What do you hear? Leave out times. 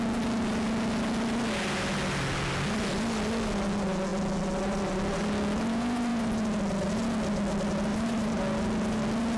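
FPV quadcopter's brushless motors and propellers whining loudly on the onboard camera.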